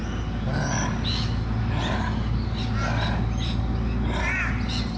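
A crow cawing repeatedly, a string of harsh calls about a second apart, the loudest near the end, over a steady low background rumble.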